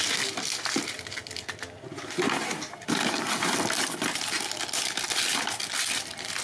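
Crumpled packing paper rustling and crinkling as hands rummage through a cardboard shipping box, in irregular bursts with a short lull a little over a second in.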